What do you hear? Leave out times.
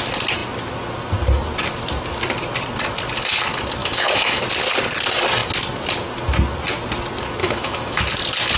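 Foil trading-card pack wrappers being torn open and crinkled by hand, in irregular crackling spurts, with a few soft knocks.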